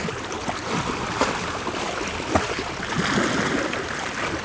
Patmos, Liginou, Griechenland - Meeresstrand, Felsen 01
Patmos, Greece, 31 May